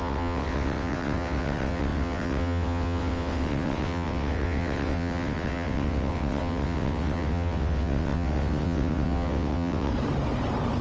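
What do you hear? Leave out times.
Steady city traffic noise from cars passing on a wide multi-lane road.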